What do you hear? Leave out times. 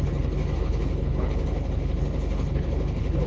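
Double-decker bus engine running with a steady low rumble, heard from inside the upper deck while the bus waits in traffic.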